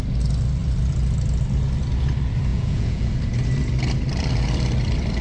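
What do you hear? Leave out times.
Motorcycle engines and traffic rumbling, heard from inside a car crawling in rally traffic, with a steady deep rumble.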